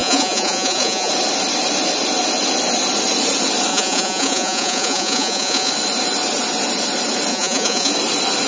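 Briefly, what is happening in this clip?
Machinery of a plastic profile extrusion line running: a steady mechanical noise with a constant high whine.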